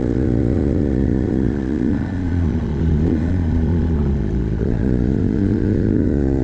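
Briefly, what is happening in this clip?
Small four-stroke dirt bike engine revving up and down as the bike is ridden, its pitch climbing and dropping repeatedly through the gears.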